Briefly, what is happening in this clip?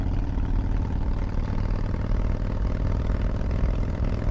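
1997 Harley-Davidson Fat Boy's Evolution V-twin engine running under way, mixed with steady wind rush.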